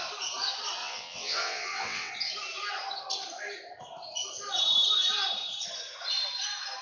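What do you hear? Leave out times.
Basketball game sounds in a large gym: a ball bouncing on the hardwood court amid the voices of players and spectators, echoing in the hall. A few brief shrill high tones cut through.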